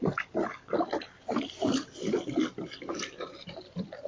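Water glugging out of a plastic jug as it is poured into a hollow in dry concrete mix, in a quick, irregular run of gulps.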